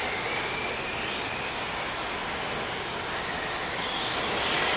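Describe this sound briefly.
Whine of a 1/10 RC car's sensorless brushless motor (Hobbyking XK3650 3200kV on an X-Car 120A ESC) and its belt drive.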